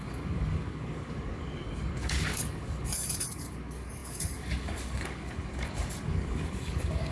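Steady low background rumble with a few scratchy rustling bursts about two to four seconds in, like paper handling as the notebook and phone are moved.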